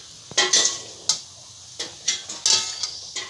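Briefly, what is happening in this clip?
Metal spatula scraping and clinking against a metal pan while stirring fried rice.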